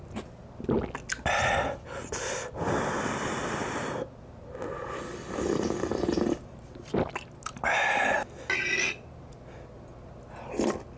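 A person slurping and gulping ramen broth drunk straight from a large bowl, in several loud breathy stretches, then sipping it from a metal spoon, with a light clink near the end.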